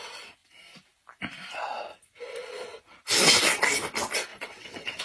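Close-up mouth sounds of a man eating boiled lamb's head meat off the bone: wet chewing and smacking, with a much louder burst of mouth noise a little after three seconds in.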